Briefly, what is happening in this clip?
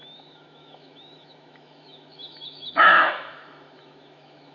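Roe deer buck barking: about seven short, loud barks at irregular intervals.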